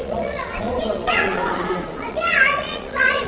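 Voices talking, with high-pitched children's voices among them.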